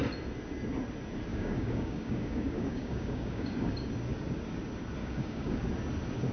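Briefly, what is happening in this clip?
Staten Island Railway R44 subway car running at speed, heard from inside the car.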